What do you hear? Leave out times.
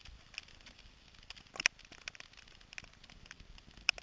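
Carveboard rolling over wet pavement: a quiet rolling hiss scattered with irregular clicks and taps.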